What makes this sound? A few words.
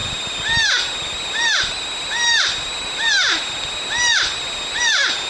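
porcupine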